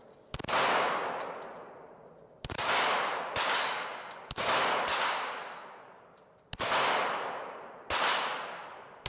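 Seven pistol shots fired one at a time, one to two seconds apart, each followed by a long echo that fades off in the hall of an indoor shooting range.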